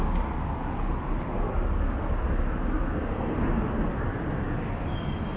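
City street ambience: a steady wash of traffic noise with a deep low rumble.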